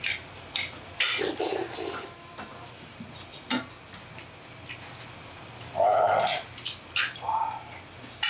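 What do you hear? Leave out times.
Stainless steel chopsticks clicking and scraping against stainless steel noodle bowls and dishes while cold noodles are eaten, with scattered light clinks and a few brief louder eating sounds.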